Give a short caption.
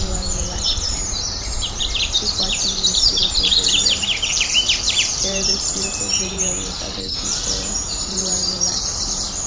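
Many small songbirds singing, a dense chorus of rapid high chirps and twittering trills, over a faint low rumble.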